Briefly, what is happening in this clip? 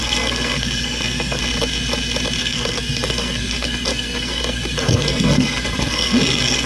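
Toshiba MK1401GRRB 15,000 RPM 2.5-inch SAS hard drive spinning with a steady whine while its heads seek, giving irregular ticking and short rattling bursts of disk access.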